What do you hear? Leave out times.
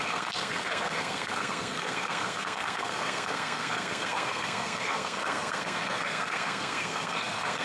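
Pot of crabs in coconut-water broth simmering, a steady bubbling hiss, with a few sharp clicks.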